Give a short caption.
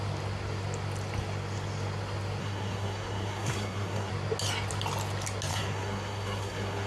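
Metal spoon and fork clinking and scraping against a ceramic soup bowl, a few sharp clinks, over a steady low hum.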